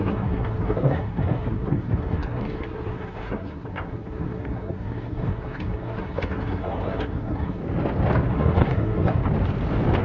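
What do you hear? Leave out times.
Cabin noise of a 2006 Holden Barina hatchback driven hard on a loose dirt course: the engine working under load beneath a loud rumble of tyres on gravel. Many sharp knocks and rattles come through, as of stones hitting the underbody.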